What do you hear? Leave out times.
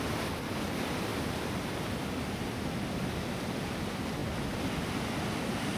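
Heavy surf breaking and washing over a rocky shore, a loud, steady rush of foaming water that swells and eases slightly.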